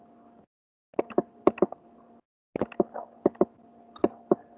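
Computer mouse clicking: a dozen or so sharp clicks in two quick clusters, a short pause between them, as text is selected and highlighted in a word processor.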